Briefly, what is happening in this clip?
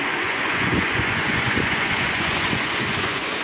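Water from a running tubewell gushing out of a pipe into a concrete bathing tank, a steady rushing splash.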